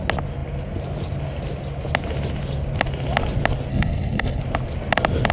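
Airsoft guns firing single shots, sharp clicks spaced unevenly at first, then about three a second and closer together near the end as the shooting picks up.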